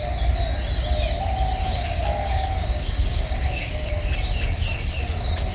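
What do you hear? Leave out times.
Outdoor garden ambience: a steady high insect drone.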